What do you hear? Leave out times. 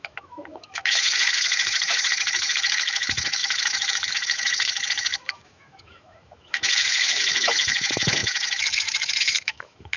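Electric planer blade, clamped in a holder, being sharpened.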